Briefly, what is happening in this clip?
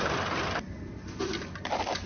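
Fresh pea pods being handled and dropped into a plastic toy truck's cargo bed: irregular rustling, scraping and light plastic clicks.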